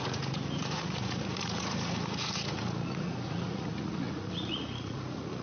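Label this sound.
outdoor ambience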